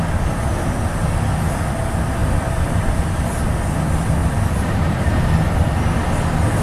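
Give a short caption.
Volvo FH 500 truck on the move: its 13-litre straight-six diesel running at a steady low drone with road noise, no gear changes or revving.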